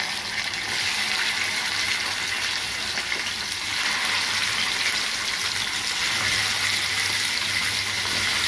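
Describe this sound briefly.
Pieces of shol (snakehead) fish sizzling steadily as they shallow-fry in hot mustard oil in a frying pan.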